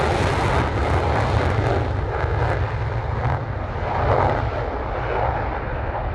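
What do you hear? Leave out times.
Saab Gripen F-39 fighter jet's single GE F414 turbofan at takeoff power with afterburner, a loud, steady jet noise with a deep rumble underneath as the jet rolls and lifts off; the hiss at the top slowly fades.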